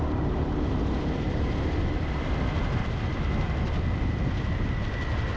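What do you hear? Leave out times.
Motor scooter being ridden.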